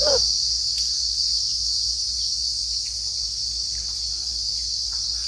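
Steady high-pitched chirring of an insect chorus, unchanging throughout, with a short vocal sound near the start.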